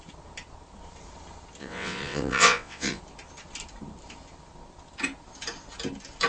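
Small clicks and taps of plastic model parts and wiring being handled and fitted together by hand, with a longer, louder handling noise about two seconds in.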